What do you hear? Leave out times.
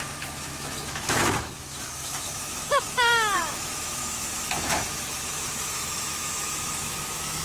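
Natural-gas automated side-loader garbage truck running while its hydraulic arm lifts a wheeled trash cart and tips it into the hopper. The engine note steps up and down as the arm works, and about six loud clanks and bangs come as the cart is slammed to shake the trash out.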